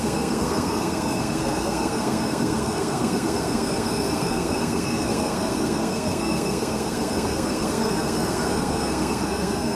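Steady jet engine roar from a four-engined Airbus A380 landing and rolling out on the runway.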